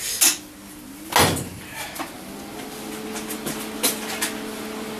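Metal parts knocked and set down on a steel worktable: two sharp clanks about half a second and one and a half seconds in, the second ringing briefly, then a few lighter taps. A faint steady hum starts about halfway through.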